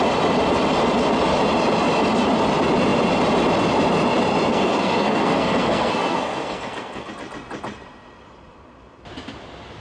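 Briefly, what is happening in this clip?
Hopper wagons of a limestone freight train rolling past close by, their wheels clattering over the rail joints.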